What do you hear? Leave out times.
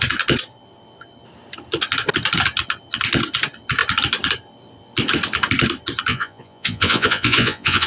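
Typing on a keyboard: five bursts of rapid key clicks with short pauses between them, as a search for a source is typed in.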